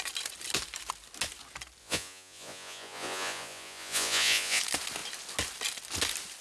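Billhook chopping through saplings and branches: a series of sharp strikes, roughly one a second, with leaves and twigs rustling between them.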